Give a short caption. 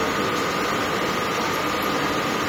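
Metro train running between stations, heard from inside the carriage: a steady rush and rumble of the moving train with a thin steady whine above it.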